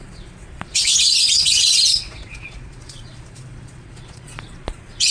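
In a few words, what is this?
birds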